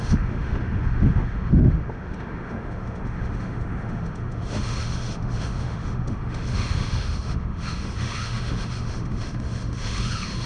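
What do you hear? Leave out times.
Wind buffeting the microphone.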